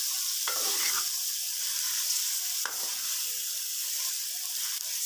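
Thick potato and mongray curry (salan) sizzling steadily as it fries in an aluminium pot, its water cooked off at the bhuna stage. A spoon stirs it and knocks against the pot twice.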